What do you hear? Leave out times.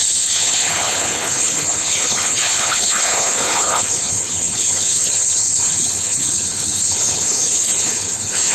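Pressurised steam jetting from a handheld steam-hose nozzle: a continuous hiss that swells louder several times as the jet is moved about.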